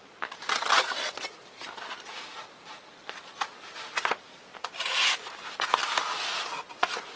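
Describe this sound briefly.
Scratchy rasping of 3mm Depron foam sheet being cut with a razor knife along a ruler and the foam pieces being handled.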